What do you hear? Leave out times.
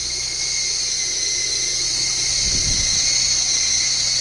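Toy RC Apache Longbow helicopter's small electric rotor motors whining steadily at a high pitch in flight. Several bursts of low rumble break in.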